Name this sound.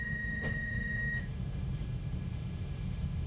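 train door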